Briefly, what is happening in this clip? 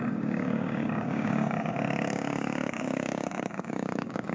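Racing lawnmower engine running hard at speed, a continuous steady engine note as the mower laps a dirt oval.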